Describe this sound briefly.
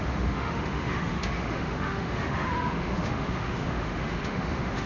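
Steady rumble and running noise of a subway train travelling at speed, heard from inside the carriage.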